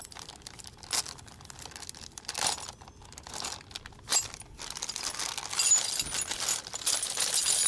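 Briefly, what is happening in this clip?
A clear plastic bag of hitch hardware being handled: crinkling and rustling with small metallic clicks and clinks of the parts inside.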